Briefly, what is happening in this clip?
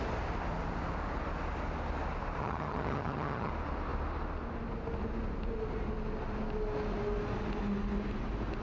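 Steady city traffic on a multi-lane road: cars passing.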